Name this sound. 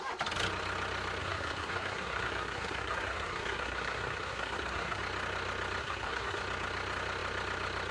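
toy motor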